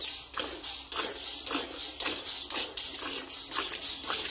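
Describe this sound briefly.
A cow being milked by hand.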